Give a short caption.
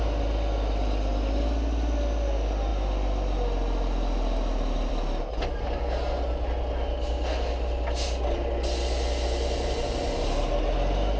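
Loaded dump truck's diesel engine running as it drives, the engine note shifting a few times along the way.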